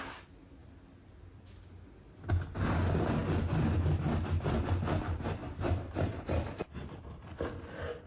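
Kitchen knife sawing through a crusty baked stollen loaf with quick back-and-forth strokes, down to the wooden cutting board. The sawing starts about two and a half seconds in and stops just before the end.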